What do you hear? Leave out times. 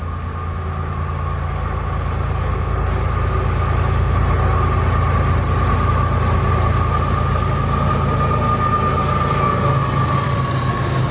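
Two GE diesel locomotives leading a freight train approach and pass. Their engine rumble grows steadily louder throughout.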